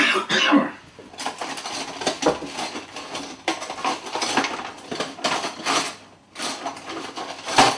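Kitchen utensils and crockery clattering and scraping on a worktop as things are handled and rummaged through, with one sharp knock just before the end.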